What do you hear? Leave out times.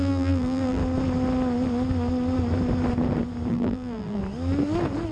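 Quadcopter with 1400KV brushless motors spinning 8-inch propellers on a 4S battery, heard from a camera mounted on its frame.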